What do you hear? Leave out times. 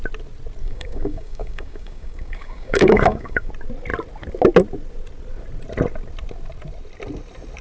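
Underwater sound through an action camera's housing as a spearfisher dives.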